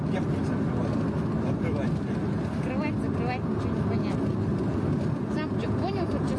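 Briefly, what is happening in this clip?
A car driving along a road, heard from inside the cabin: a steady engine and tyre drone with road and wind noise.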